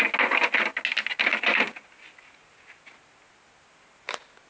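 Rapid, irregular clattering and rustling of cables being handled and plugged in at the back of a desktop computer for about two seconds, then a single sharp click a little over four seconds in.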